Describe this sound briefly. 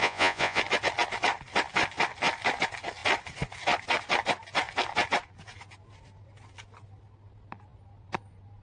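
Dry fried snacks, sweet boondi and Bikaner namkeen mixture, rattling in a foam bowl as it is shaken by hand to mix them.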